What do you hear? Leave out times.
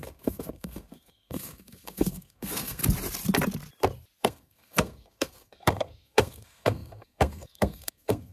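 Cardboard boxes set down one after another on wooden deck planks.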